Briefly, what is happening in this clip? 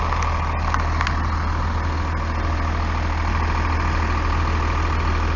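Diesel transit bus engine, the Cummins ISC inline-six of a 2002 Blue Bird CS, idling steadily with a deep rumble.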